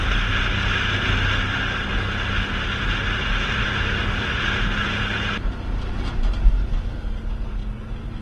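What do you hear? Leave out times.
ATV engine running steadily while riding a gravel trail, with rushing wind and tyre noise.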